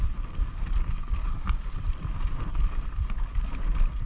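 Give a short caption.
Mountain bike ridden along a dirt trail: wind rushing over the microphone and a steady low rumble from the ride, with occasional sharp clicks and rattles from the bike over bumps.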